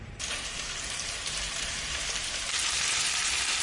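Spinach, tomato and onion frying in oil and ghee in a stainless steel pan, giving a steady sizzle that starts about half a second in and grows louder a little before the end.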